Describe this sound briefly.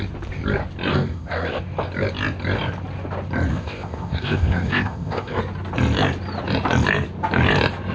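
A group of domestic pigs grunting and feeding at a trough, with irregular short grunts and snuffles.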